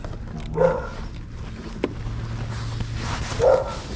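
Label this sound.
dog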